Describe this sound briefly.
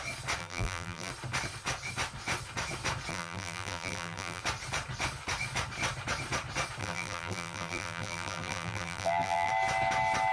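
3D-printed single-cylinder compressed air engine running off a pumped-up plastic bottle.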